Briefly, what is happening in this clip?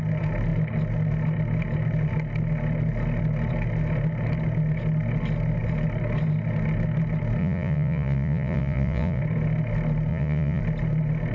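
Bicycle riding along an asphalt street, picked up by a camera clamped to the seat post: a steady rumble of tyres, frame vibration and wind on the microphone.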